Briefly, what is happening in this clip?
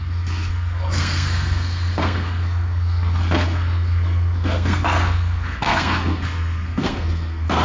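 Padel rally.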